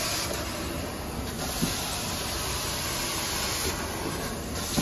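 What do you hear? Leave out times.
Carpet-cleaning extraction wand hissing as it sprays and vacuums water out of the carpet in long strokes.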